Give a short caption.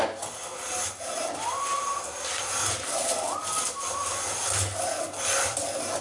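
Block plane shaving a beech barley-twist table leg in quick, repeated strokes, each a short scrape of the blade across the wood.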